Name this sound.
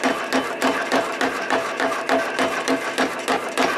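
hammer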